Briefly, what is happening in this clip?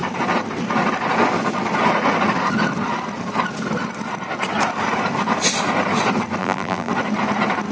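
Bus engine running steadily while the bus drives, heard from inside the cabin at the front, with light rattles and knocks from the body.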